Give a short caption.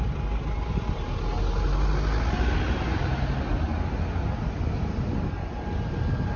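Street traffic with red double-decker buses.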